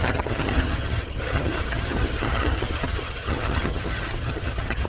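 Mountain bike riding down a rocky dirt trail: tyres crunching over dirt and stones and the bike rattling with scattered clicks over the bumps, under a steady rush of wind on the microphone.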